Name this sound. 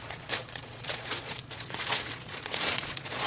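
packaging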